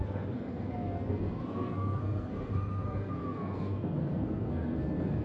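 An emergency siren wailing in slow glides, falling, then rising and holding, then falling again, over a steady low background rumble. It is the disaster-theme siren effect around the coaster plaza.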